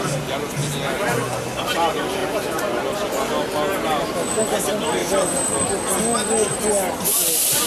Quiosque do Refresco, Praça Luís de Camões - A Midday Town Square Kiosk
Having a drink in Bairro Alto, Lisbon.
Recorded with Zoom H6.